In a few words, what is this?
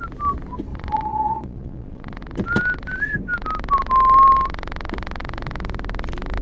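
whistling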